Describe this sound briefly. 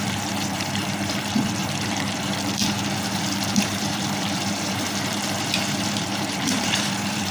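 Chicken and vegetables simmering in sauce in a frying pan, a faint steady sizzle, with scattered light taps and clicks of kitchen tongs against the pan. A steady low hum runs underneath.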